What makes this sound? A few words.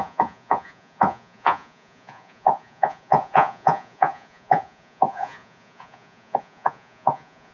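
whiteboard marker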